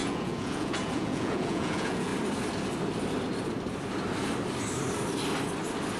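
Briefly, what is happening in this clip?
Freight train's empty center-beam flatcars rolling steadily past, wheels rumbling and clicking over the rail joints.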